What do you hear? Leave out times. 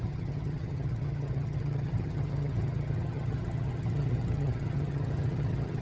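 Miniature ride train running along its track, its locomotive's engine throbbing low and steadily.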